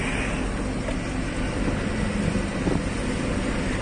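Heavy truck driving on the highway, heard from inside the cab: the engine and road noise make a steady hum.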